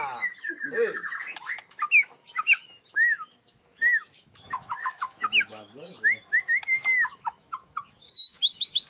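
White-rumped shama (murai batu) singing: a harsh falling note at the start, then varied short whistles and chirps with brief pauses, breaking near the end into a fast run of rising high notes.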